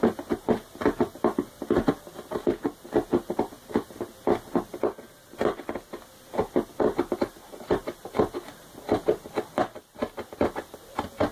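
Ballpoint pen jabbed again and again through a cardboard shoebox lid, punching holes: a quick, uneven run of short taps and pops, about three a second.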